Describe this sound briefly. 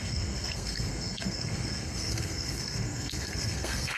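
Low, steady rumble of a two-wheeler riding slowly through a lane, with a thin steady high-pitched tone over it and a few faint clicks.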